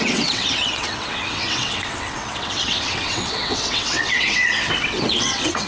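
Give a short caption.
Small birds chirping and calling in the background, many short high chirps scattered throughout.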